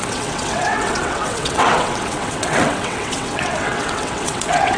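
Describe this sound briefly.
Batter-coated chicken pakora pieces deep-frying in hot oil in an aluminium kadai: a steady sizzling hiss.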